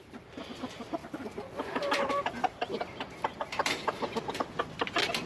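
Chickens clucking softly while they feed on tossed lettuce seedlings. There are scattered short clicks and rustles of pecking and scratching in straw bedding, and one short call about one and a half seconds in.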